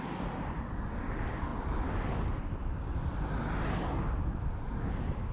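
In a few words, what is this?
wind noise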